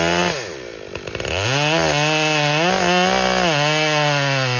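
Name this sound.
chainsaw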